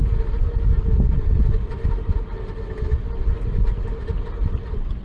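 Tow truck winch pulling on its cable, a steady whine over a low rumble, stopping about five seconds in.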